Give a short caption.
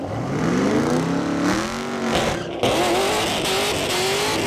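Camaro's V8 revving hard through a burnout: the engine climbs in pitch.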